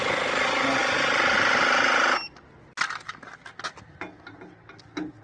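A steady mechanical drone with a held hum cuts off abruptly about two and a half seconds in. Then come scattered sharp metallic clicks and taps of a steel cross wheel brace working the wheel nuts of a camper wheel.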